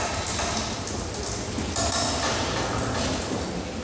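A few sharp clicks and clinks with a brief ringing after them, the loudest pair about two seconds in, over a steady low hum.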